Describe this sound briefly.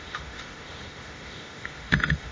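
American robin splashing in a shallow bird bath.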